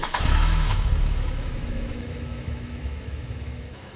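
Car engine started: a short burst of starter cranking as it catches, a brief rev, then the engine running and easing down toward idle over the next few seconds.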